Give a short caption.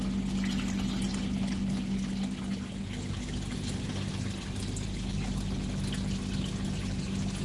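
Water spilling in a steady sheet from a PVC-pipe waterfall spout and splashing into a koi pond, running evenly throughout, with a steady low hum underneath.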